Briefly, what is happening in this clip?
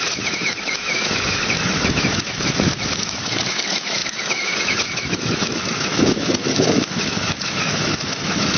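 Electric motor and gearbox of an HPI radio-controlled rock crawler whining as it drives.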